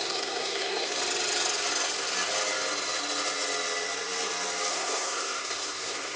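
SteelMax dry-cut (cold-cut) chop saw with a Diablo blade cutting at an angle through thick-walled 2 3/8 inch steel drill pipe, a steady loud cutting noise with a faint high ring in it, taking off half the pipe end to form a saddle.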